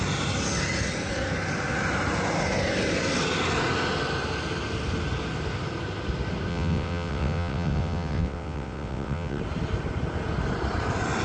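A tipper truck passes close by on the road: its engine and tyres swell to their loudest about three and a half seconds in, then fall in pitch and fade as it drives away, over a steady low drone of diesel engines. Near the end another vehicle, a motorcycle, starts to approach.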